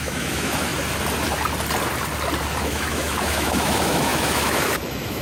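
Steady rushing wind and ocean-surf noise. It swells about four seconds in, then drops abruptly to a quieter rush about a second before the end.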